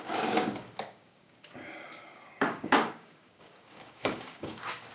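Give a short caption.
A cardboard box being opened by hand: scissors cutting the packing tape, the box handled and its flaps pulled open, and brown paper packing and a paper note rustling.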